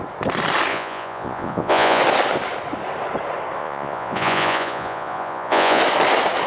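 Winda Neon Blast aerial firework going off: four loud bursts at uneven intervals, each ringing out for half a second to a second.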